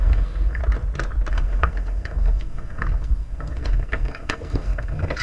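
Hand-cranked die-cutting machine being turned, a rapid, irregular run of clicks and ticks as the plates with a die and cardstock roll through the rollers.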